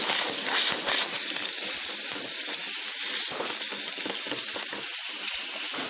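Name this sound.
air blow gun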